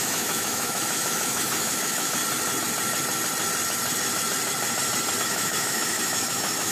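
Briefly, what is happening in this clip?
Bandsaw running steadily with its blade resawing a block of Brazilian redwood into a thin veneer slice.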